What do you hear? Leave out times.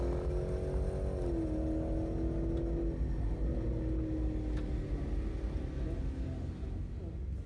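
V8 engines idling in the drag-strip staging lanes, a low steady rumble heard from inside a car's cabin.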